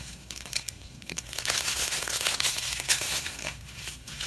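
Small clear plastic bags of diamond painting drills crinkling and rustling as they are picked up and handled, loudest midway.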